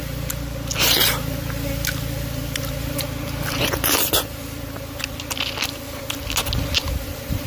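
Woven plastic sack crinkling and rustling as slabs of wild honeybee comb are handled and laid on it, with a few short crunches and clicks; the loudest burst comes about halfway through.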